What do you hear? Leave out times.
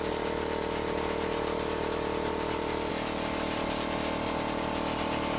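Air compressor motor running steadily to feed a spray gun.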